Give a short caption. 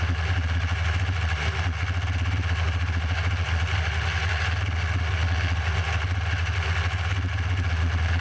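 Micro sprint car's motorcycle engine running hard and steady at racing speed, heard close up from on board the car.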